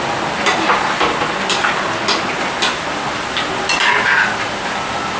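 Samosas deep-frying in hot oil in a kadhai: a steady hiss with irregular crackles and pops. A metal slotted spoon moves them through the oil, with a louder burst of sound just before four seconds in.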